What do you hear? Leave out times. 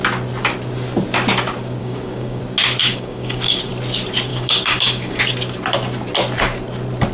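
Large plastic toy building blocks being snapped onto a block wall and pressed down by hand: irregular sharp plastic clicks and clatters, coming in busy clusters.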